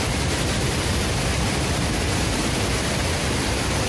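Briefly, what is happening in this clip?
Canim Falls pouring over its rock lip and crashing into the plunge pool below: a loud, steady rush of water.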